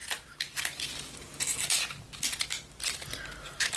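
Packaging of a lip pencil two-pack being handled and opened by hand: a run of irregular crackles and clicks.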